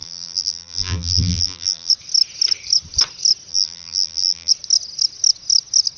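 Field cricket chirping in a steady rhythm of short, high chirps, about four a second. A soft thump about half a second in and a click near the middle come from handling.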